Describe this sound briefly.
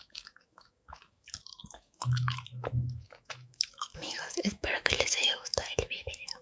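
Close-miked chewing of gummy candy: scattered soft, wet mouth clicks and smacks.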